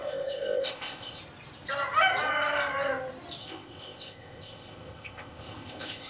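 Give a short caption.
A rooster crowing.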